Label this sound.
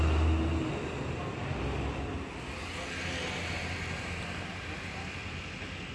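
bus engine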